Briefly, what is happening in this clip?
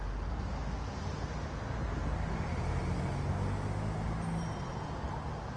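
City road traffic: a steady rumble of cars on the street.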